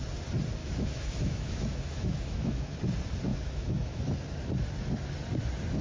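Hurricane wind buffeting the microphone as a low rumble, with a run of soft, regular thumps about three a second.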